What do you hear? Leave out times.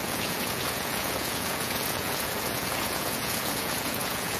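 Heavy downpour of rain, a steady, even hiss with no letup.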